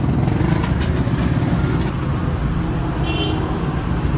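Steady low mechanical rumble, with a brief high chirp about three seconds in.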